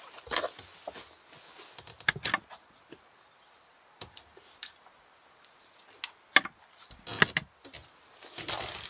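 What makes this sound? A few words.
handling noise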